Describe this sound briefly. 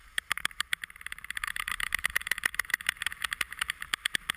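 Alpine skis scraping and chattering over packed, groomed snow at speed, a steady hiss full of rapid clicks from the edges.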